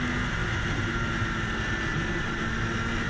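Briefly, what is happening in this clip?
BMW S1000RR inline-four engine running at road speed under heavy wind noise on the microphone.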